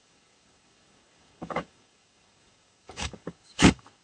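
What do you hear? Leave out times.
Scattered clicks, clinks and knocks of small metal parts on a steel rod being handled and set down on a wooden bench.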